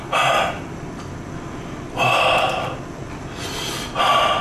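A man breathing out hard three times, short breathy puffs about two seconds apart, the way one blows and breathes through burning lips after very spicy chicken feet.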